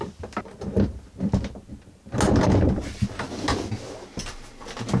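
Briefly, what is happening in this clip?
Plastic separating-toilet parts being handled and set in place on the base plate: irregular knocks, clunks and rattles.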